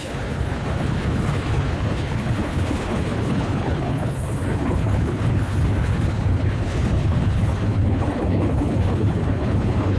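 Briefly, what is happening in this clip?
Norfolk Southern double-stack intermodal freight train rolling past at close range: a steady, loud rumble of freight car wheels on the rails, with a few sharp clicks.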